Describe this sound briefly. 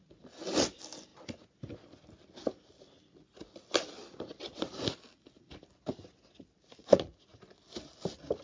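Cardboard and plastic toy packaging being torn open and crinkled by hand, in irregular rustling bursts with sharp rips.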